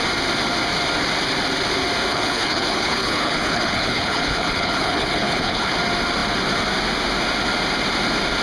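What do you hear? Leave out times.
Automatic car wash blower dryers running: a steady loud rush of air with a faint steady whine over it.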